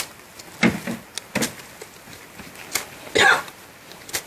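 A person's single short cough about three and a half seconds in, the loudest sound, among a few faint scuffs and knocks.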